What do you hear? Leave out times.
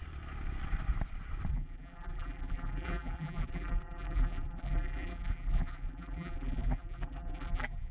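Off-road dirt bike engine ridden hard on a rough dirt trail, revving up and down as the throttle opens and closes, with the bike's chassis clattering over the bumps, heard from on board the bike.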